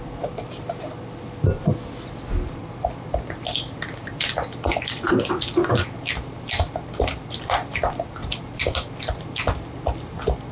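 A spatula stirring heavy cream into soft cream cheese in a glass bowl: irregular wet squelches and light clicks against the glass, starting about a second in.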